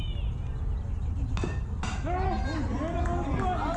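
A baseball bat hits a pitched ball with one sharp crack about one and a half seconds in. Voices shout and cheer right after, over a steady low rumble.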